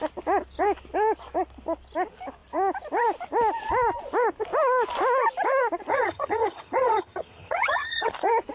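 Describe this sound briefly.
A litter of newborn shepherd-dog puppies whimpering and squealing.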